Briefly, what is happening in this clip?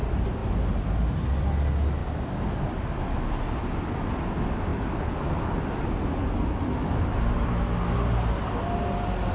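Steady city street traffic noise, a continuous low rumble of vehicles running by.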